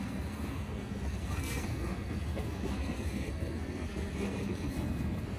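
Freight train cars (tank cars, a gondola and autoracks) rolling past close by: a steady, unbroken rumble and clatter of steel wheels on the rails.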